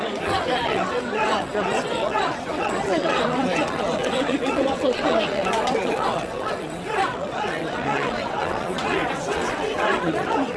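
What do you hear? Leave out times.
Dense crowd chatter: many voices of festival bearers and onlookers talking at once in a steady, overlapping babble.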